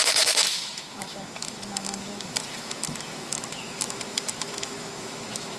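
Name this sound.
airsoft gun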